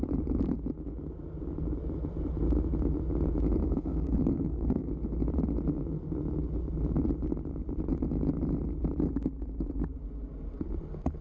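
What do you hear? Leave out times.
Wind buffeting the microphone of a bike-mounted action camera on a fast descent: a loud, steady low rumble with a few scattered clicks.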